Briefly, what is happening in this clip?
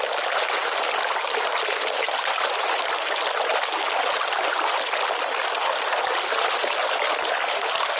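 Water from a small stream pouring steadily into a pond: an even, unbroken rush of trickling and splashing, with little deep rumble.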